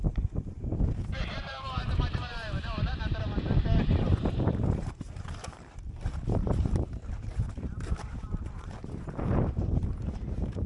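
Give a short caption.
Wind buffeting a handheld camera's microphone outdoors, a heavy, uneven rumble throughout, with irregular footsteps and knocks from the climb down.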